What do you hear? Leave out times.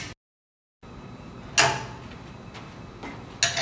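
Light metallic clicks and clinks of steel bolts and open-end wrenches against the valve actuator's bolted bracket as the transducer bracket is bolted on.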